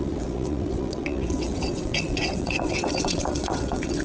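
Slime mixture of clear glue, glitter and activator being stirred in a bowl with a utensil: wet stirring with scattered light clinks against the bowl, which come thicker in the second half, the sharpest about three and a half seconds in.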